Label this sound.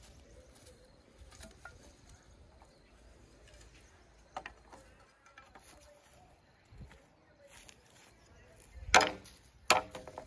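wood chopping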